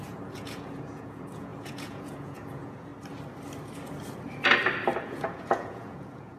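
Wooden rolling pin working a block of dough on a granite worktop, then a short clatter of several sharp knocks about four and a half seconds in as the pin is put down on the stone.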